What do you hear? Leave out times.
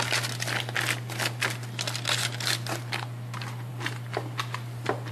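Aluminium foil roasting pan crinkling and crackling as it is handled, in many irregular short crinkles, over a steady low hum.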